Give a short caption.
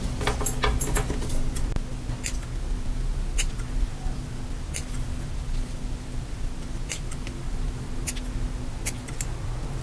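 Small scissors snipping leaves off stevia stem cuttings: quiet, sharp single snips at irregular intervals, about ten in all.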